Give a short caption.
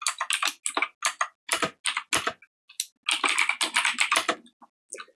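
Computer keyboard typing in bursts of rapid keystrokes with short pauses between.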